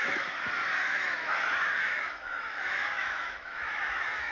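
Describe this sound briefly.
A flock of crows cawing, many harsh calls overlapping in waves with brief lulls.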